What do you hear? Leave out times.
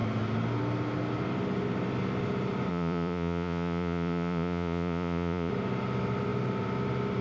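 Tractor engine running hard and steadily, driving a grain bag extractor that is pulling barley out of a silo bag into a chaser bin.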